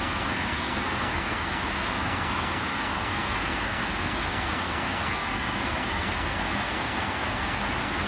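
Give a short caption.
A ship's engines running steadily underway, a constant mechanical drone with a steady hum over a noisy wash.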